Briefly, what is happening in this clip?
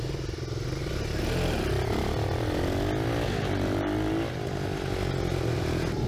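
SSR 125cc pit bike's single-cylinder four-stroke engine running hard on a dirt trail, its pitch climbing and dropping again and again as it accelerates and shifts through the gears, with some rattle from the bike.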